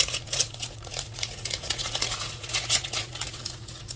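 Clear plastic packaging sleeve crinkling and crackling as it is handled and pulled off a scarf, in quick irregular crackles that thin out near the end.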